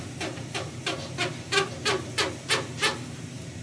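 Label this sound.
film cleaner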